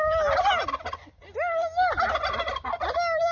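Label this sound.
turkey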